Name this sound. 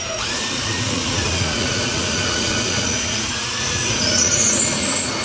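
power drill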